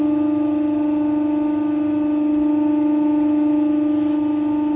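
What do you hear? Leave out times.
Hydraulic press's pump motor humming steadily as the ram moves.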